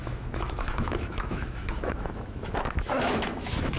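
Wooden shop jigs being handled on a workbench: a run of irregular knocks and clatters as a piece is set down and a board is picked up, with a short rustle about three seconds in.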